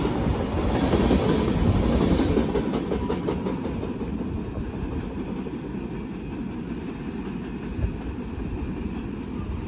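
Freight train cars rolling past and away, steel wheels clacking over the rail joints. The rumble fades steadily as the tail end of the train recedes, with one sharper click late on.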